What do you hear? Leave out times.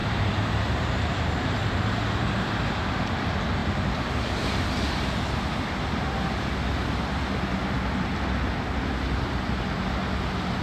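V8 engine of a Daytona Eliminator 33 powerboat idling at rest, running steadily with a low, even note from its transom exhausts.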